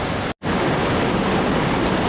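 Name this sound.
waterfall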